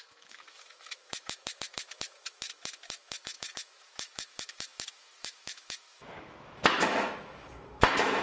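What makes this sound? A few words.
staple gun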